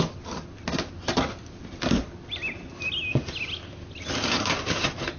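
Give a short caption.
Cardboard shipping box being handled and its packing tape slit with a box cutter: scattered taps and knocks.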